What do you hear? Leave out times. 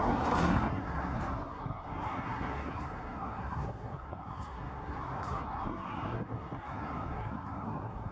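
Freight train moving past: diesel locomotive engines running under the rumble of railcar wheels on the rails.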